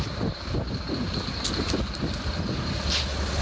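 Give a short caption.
Street traffic passing close by, with a truck going past.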